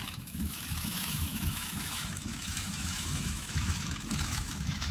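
Heavy rain hitting a car's roof and windshield, heard from inside the cabin as a steady hiss over the low rumble of the car driving.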